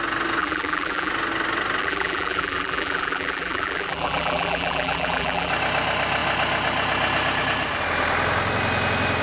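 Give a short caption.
Deutz-Fahr tractor's diesel engine running steadily under light load. The pitch and tone change abruptly several times.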